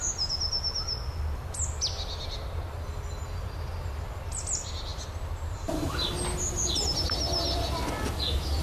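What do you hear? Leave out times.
Birds singing in the background.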